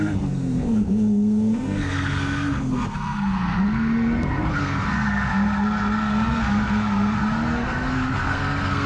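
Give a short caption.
Drift car's engine heard from inside the cabin, revving up and down over and over as the car slides, with the tyres skidding and squealing.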